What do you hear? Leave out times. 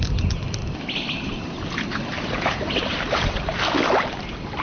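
Small birds chirping in short repeated calls over a steady low rumble.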